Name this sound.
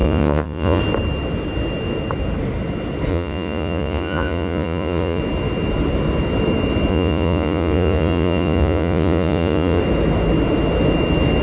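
subway train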